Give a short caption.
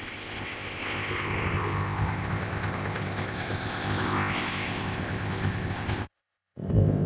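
Street traffic with a vehicle engine running steadily.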